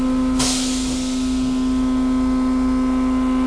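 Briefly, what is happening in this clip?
Cabin sound of an unmodernised EN57 electric multiple unit starting off.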